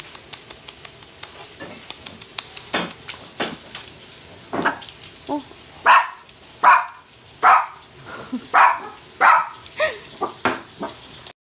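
Small white dog barking about ten times in a row, roughly one bark every second, loudest in the middle of the run; before the barks, faint light clicking.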